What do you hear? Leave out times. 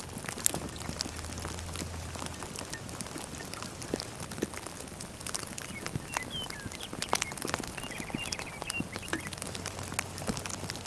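Light rain: scattered raindrop ticks landing on and around the camera and microphone. A few short bird chirps come in now and then, and a low wind rumble comes and goes.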